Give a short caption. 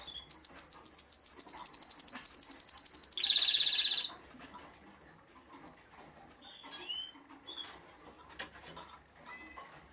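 Male Timbrado Español canary singing in long phrases of rapid trills and held whistled notes.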